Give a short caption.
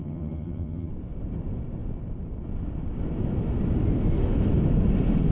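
Wind buffeting the microphone of a camera carried through the air on a tandem paraglider in flight.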